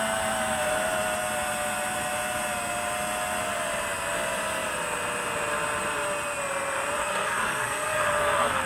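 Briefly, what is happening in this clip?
FPV quadcopter's brushless motors and propellers whining, recorded on board.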